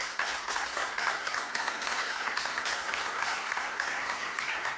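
Audience applauding, starting abruptly and keeping up a steady clatter of many hands.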